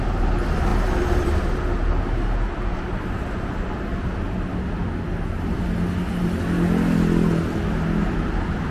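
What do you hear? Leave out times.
Steady city traffic noise, a low rumble with vehicles going by.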